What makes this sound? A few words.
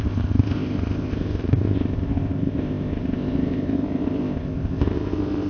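ATV engine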